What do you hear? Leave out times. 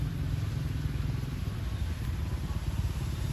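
A motor engine running steadily with a low hum.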